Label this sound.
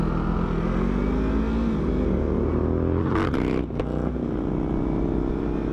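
motorcycle engine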